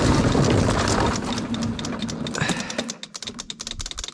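ATV's electric starter cranking the engine without it catching, the cranking weakening into a fast, fading ticking about two and a half seconds in as the battery runs flat.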